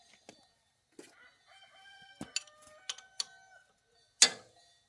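Metal clinks and knocks of a wrench working on the underside of a walk-behind tractor's single-cylinder engine, ending in one loud clank near the end. A rooster crows in the background through the middle.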